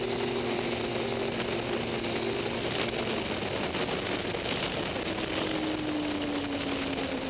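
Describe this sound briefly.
Snowmobile engine running at speed over a steady rushing noise.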